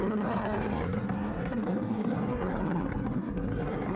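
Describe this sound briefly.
F-35A Lightning II fighter jet's single Pratt & Whitney F135 turbofan roaring as the jet manoeuvres overhead.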